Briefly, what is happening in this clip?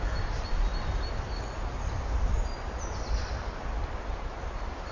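Winter woodland ambience.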